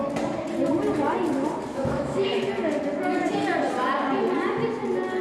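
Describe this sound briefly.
Overlapping voices of children talking among themselves in a classroom, with no single clear speaker.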